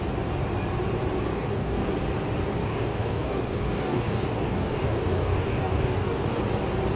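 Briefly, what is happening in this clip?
MTR Tsuen Wan Line M-train running between stations: a steady rumble of wheels on the track with faint steady tones from the running gear.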